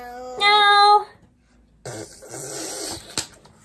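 A woman's voice makes a short two-note sound without words, a low note and then a louder, higher one. After a pause, the rustle of a picture book's paper pages being turned, with a small click near the end.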